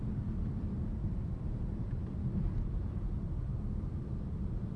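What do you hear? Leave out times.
Steady low rumble of a BMW 750d xDrive heard from inside its cabin while cruising at motorway speed: tyre, road and wind noise over its quad-turbo diesel straight-six, with no change in pitch.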